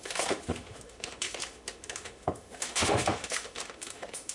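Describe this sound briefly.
Plastic wrapper on a package of frozen chicken thighs crinkling and crackling as it is cut and pulled open with a kitchen knife, in irregular sharp crackles.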